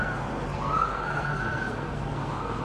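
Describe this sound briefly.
Emergency vehicle siren wailing: one long rise and slow falling sweep.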